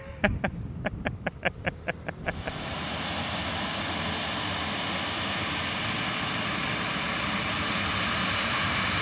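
A short quick run of pitched beeps, about four a second, then the CFM56 turbofans of a Jet2 Boeing 737-800 spooling up to takeoff thrust: a steady noisy rush that comes in about two and a half seconds in and grows gradually louder.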